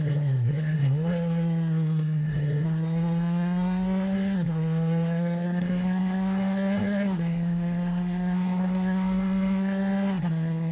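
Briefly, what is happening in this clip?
Martini MK39 Formula 3 car's engine heard from the cockpit, accelerating hard through the gears: the note climbs and drops sharply at each upshift.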